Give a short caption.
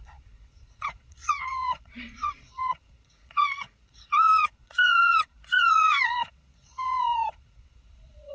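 Puppy whining: a series of about eight high cries, each falling in pitch.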